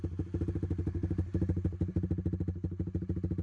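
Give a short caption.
Honda RS150 motorcycle engine idling steadily through an NLK open-pipe exhaust with its silencer fitted, a fast even exhaust beat.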